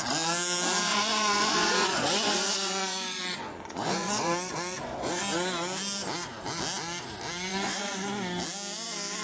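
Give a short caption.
Gasoline two-stroke engine of an HPI Baja 1/5-scale RC buggy revving up and down over and over under the throttle, its pitch rising and falling in quick sweeps. A steadier, lower engine note runs beneath it for long stretches.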